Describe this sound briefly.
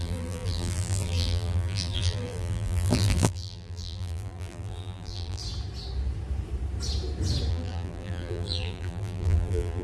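Small birds chirping and tweeting in short, repeated calls, over a steady low rumble on the microphone.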